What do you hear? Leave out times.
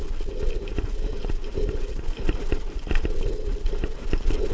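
Mountain bike riding uphill on a loose gravel road: the tyres crunch over stones and the bike rattles, with a steady stream of small clicks and knocks over a low rumble.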